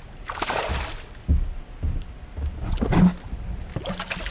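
A hooked fish splashing at the surface of the water beside a wooden dock, with a few dull thumps in between.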